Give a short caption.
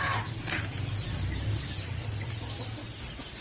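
Chickens calling.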